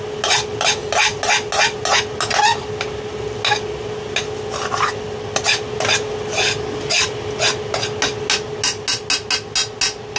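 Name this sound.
spoon scraping pan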